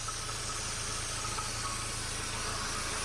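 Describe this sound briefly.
Mazda Miata's DOHC four-cylinder engine idling steadily, heard close up at the front of the engine beside the timing belt covers. Any rattle from the worn timing-belt tensioner and idler pulley bearings is very subtle.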